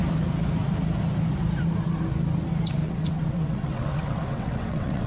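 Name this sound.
engine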